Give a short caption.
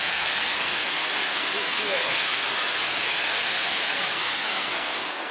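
Steady rushing of a waterfall, with faint children's voices in the background.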